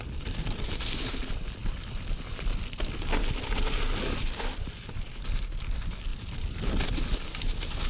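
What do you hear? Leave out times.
Wind buffeting an action camera's microphone over the rumble of a Yeti SB6c full-suspension mountain bike's tyres on a dry dirt and leaf-strewn trail, with frequent clattering knocks as the bike bounces over bumps.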